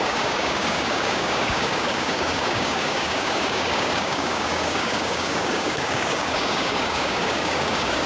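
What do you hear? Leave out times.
Creek water rushing over rocks, a steady even rush.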